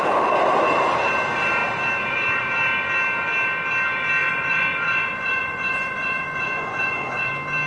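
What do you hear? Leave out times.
Railroad crossing bells ring steadily in a regular pulse.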